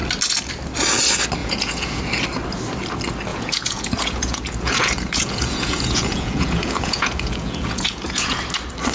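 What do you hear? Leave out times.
Close-up eating sounds of two people slurping and chewing noodles in a spicy prawn soup, wet mouth sounds throughout.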